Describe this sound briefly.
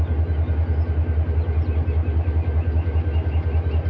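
Diesel locomotive engine of a 1500 hp 2605-series locomotive idling while standing still, a loud, steady low throb that pulses evenly.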